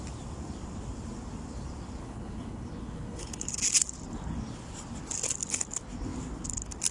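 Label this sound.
leaves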